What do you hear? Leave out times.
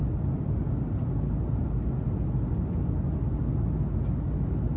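Steady cabin noise of an Airbus A330 in flight: an even rush of airflow and engine rumble, strongest in the low end, with no breaks or changes.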